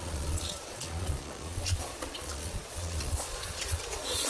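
People chewing and slurping a soupy bamboo-shoot curry, with several sharp clicks scattered through it, such as metal spoons knocking against the metal serving tray.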